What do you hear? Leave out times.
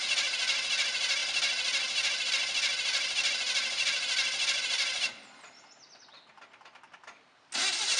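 Derby pickup truck's engine being cranked after sitting for a year.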